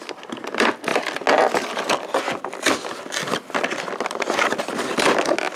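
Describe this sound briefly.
Stiff clear plastic blister insert and cardboard packaging being handled and pried apart: a dense, irregular run of sharp cracks, crackles and clicks.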